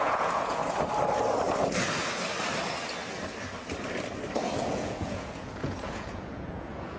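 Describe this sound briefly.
Loud, distorted car noise from a night drifting run.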